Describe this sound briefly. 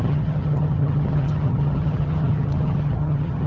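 Steady low rumble of a car driving at highway speed, engine and tyre noise heard from inside the cabin.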